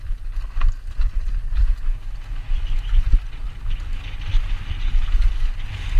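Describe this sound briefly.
Wind buffeting a helmet-mounted camera's microphone with a heavy, gusting rumble during a fast mountain-bike descent, over the hiss of tyres rolling on a dirt trail. Scattered sharp clicks and knocks come from the bike rattling over bumps.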